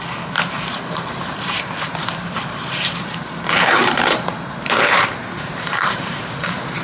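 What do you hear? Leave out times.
Fabric running belt being handled at the waist: small clicks and rustles of fabric and its zip pockets.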